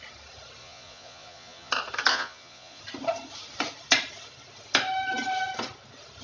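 A metal spoon scraping and tapping against the side and bottom of a metal pot while stirring chopped vegetables in gravy. A few quick scrapes and taps start about one and a half seconds in, followed by a longer scrape that makes the pot ring, and one last tap near the end.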